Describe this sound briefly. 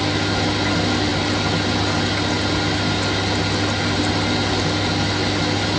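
Hyundai HY8-5SL (Vestel-built) front-loading washing machine on a boil wash, its drum motor running steadily with a low hum as the wet load tumbles.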